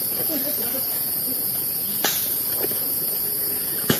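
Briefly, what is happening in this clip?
Steady high-pitched insect chorus.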